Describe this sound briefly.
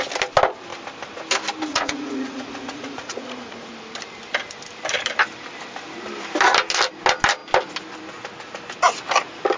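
Irregular clinks, clatters and knocks of tools, cans and other metal items being picked up, moved and set down on a wooden workbench.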